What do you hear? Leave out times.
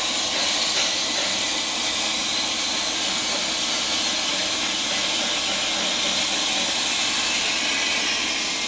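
CNC plasma cutter's arc cutting through metal sheet: a steady, high-pitched hiss that runs without a break.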